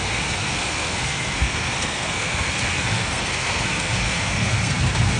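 Strong wind and rain: a steady hiss, with a low rumble of wind buffeting the microphone that grows louder near the end. A single short thump about one and a half seconds in.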